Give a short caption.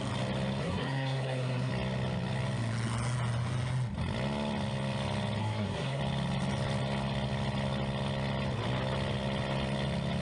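Compact demolition-derby car's engine heard from inside the stripped cabin, revving up and easing off again and again as the car manoeuvres.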